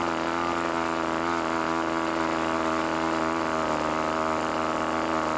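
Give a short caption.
Force 46 two-stroke glow-fuel (nitro) model aircraft engine, new and on its first run, turning its propeller at a steady speed.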